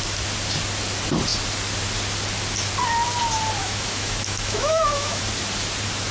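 Exotic Shorthair kitten mewing faintly twice: a drawn-out mew about three seconds in that falls slightly in pitch, then a shorter one about five seconds in that rises and falls. A soft knock about a second in.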